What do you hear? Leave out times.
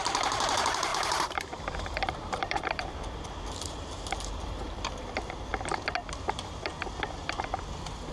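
Airsoft guns firing.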